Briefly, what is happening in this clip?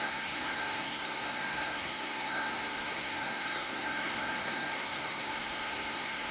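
Steady whir of a Pentium III desktop computer's cooling fans running while it boots, with a faint steady high tone that comes and goes.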